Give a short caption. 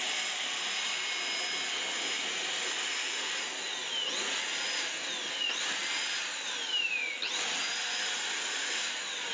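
AGARO 33423 handheld dry vacuum cleaner running with a steady motor whine and rush of air as its crevice nozzle is worked over the fabric of a hair-covered handbag.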